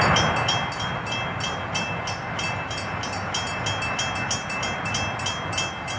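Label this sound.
train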